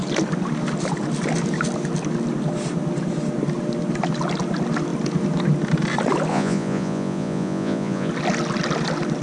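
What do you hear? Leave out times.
Kayak paddle strokes through still swamp water, with scattered small clicks and knocks of the paddle and hull, over a steady low hum.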